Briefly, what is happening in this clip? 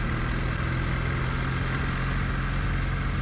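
Vehicle engine running steadily under way, with a steady hiss over it.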